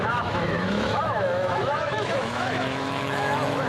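Several enduro race cars' engines running and revving together as the pack goes round, their pitch rising and falling, with people's voices mixed in.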